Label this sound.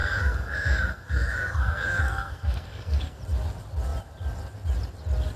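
bird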